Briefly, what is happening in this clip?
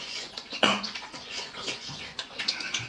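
Close-miked eating.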